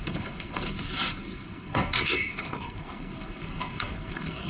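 Metal ladle scraping and clinking against a metal jug while scooping hot water into it, with one sharp clank about one and a half seconds in followed by a few lighter knocks.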